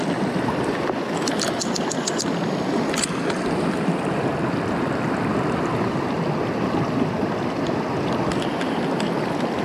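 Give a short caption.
Mountain stream rushing and splashing over rocks close by.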